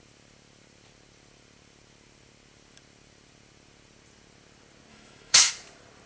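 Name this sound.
gunshot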